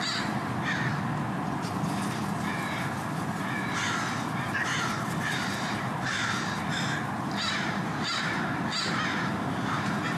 Soundscapes > Nature
Gentle Ambient Rooftop Crows
Crows gentle ambience. Wings flapping, fly-bys, distant crows, urban environment.
City, Cars, Peaceful, Ambience, Day, Road, Park, Urban, Field-recording, Birds, Crow, Nature